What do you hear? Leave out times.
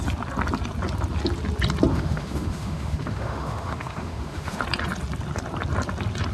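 Sauce simmering around chicken drumsticks in an electric skillet, bubbling and crackling steadily, with a few light clicks of wooden chopsticks against the pan as the pieces are turned.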